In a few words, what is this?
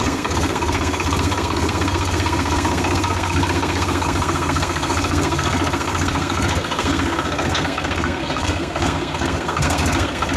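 tractor engine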